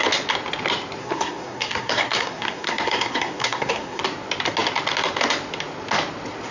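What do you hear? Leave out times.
Typing on a computer keyboard: quick runs of key clicks.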